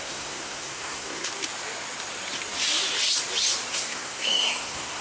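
Camping gear being handled: two light clicks, then a second or so of scraping and rubbing. A short chirp, likely a bird, comes right after.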